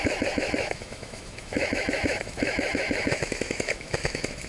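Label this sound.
airsoft gun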